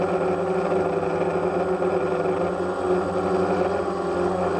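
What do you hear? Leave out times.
DJI Phantom quadcopter's electric motors and propellers whirring steadily as it hovers low and descends to land, the pitch wavering slightly.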